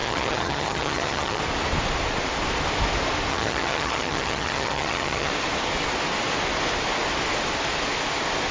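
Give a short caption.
Heavy rain falling, a steady dense hiss.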